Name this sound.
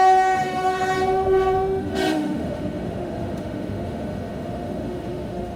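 train horn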